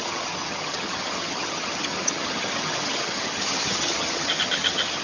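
Insects trilling in a continuous high-pitched drone, easing off a little about three-quarters of the way through.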